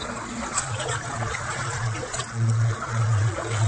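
Small river waves lapping and splashing against the muddy bank, with a low hum underneath that comes and goes and swells near the end.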